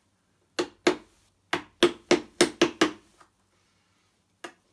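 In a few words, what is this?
chisel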